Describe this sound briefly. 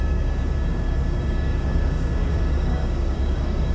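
Helicopter running steadily in flight, heard from on board: a constant low rumble with several steady high whining tones over it.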